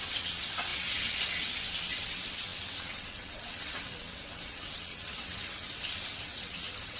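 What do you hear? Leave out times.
Salmon pieces sizzling steadily in hot oil in a frying pan. Occasional clicks of metal tongs against the pan as the pieces are turned.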